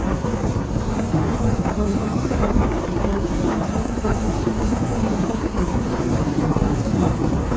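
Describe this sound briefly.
Steady wind rush buffeting the microphone of a camera on a moving motorcycle, mixed with the bike's running and road noise.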